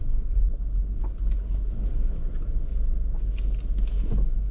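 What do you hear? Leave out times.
Low, steady rumble of a car driving slowly on a dirt road, heard from inside the cabin, with faint scattered clicks.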